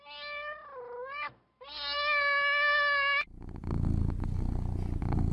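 Cat meowing: two long drawn-out meows, the first wavering in pitch and the second held steady and cut off abruptly. A low rough rumbling follows.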